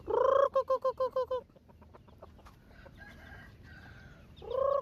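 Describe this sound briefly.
Domestic chickens clucking.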